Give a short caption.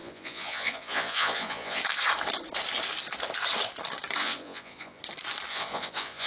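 Thin foil wrapper of a chocolate surprise egg being peeled and crinkled by hand, in irregular crackly bursts with short pauses.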